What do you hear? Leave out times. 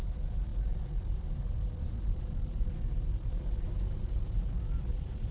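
Low steady rumble of a car cabin in traffic.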